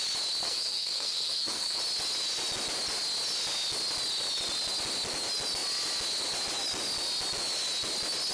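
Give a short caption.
Fireworks going off close by, a loud, dense continuous crackling of small bursts.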